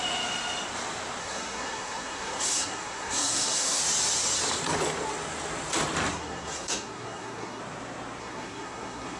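Inside a light-rail car standing at the platform: the car hums steadily, air hisses for a couple of seconds about two and a half seconds in, then a few knocks come between about four and a half and six and a half seconds in as the sliding doors close.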